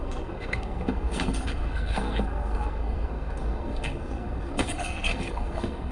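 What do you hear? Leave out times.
Eating sounds: fingers squishing and mixing rice with curry on a steel plate, with several sharp clicks of a steel serving spoon against the steel bowl, over a low steady hum.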